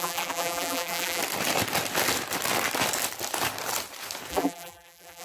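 Plastic courier mailer and bubble-wrapped package crinkling and rustling as they are pulled open and handled by hand. The rustling is dense for about four seconds, then dies down to a single faint crackle.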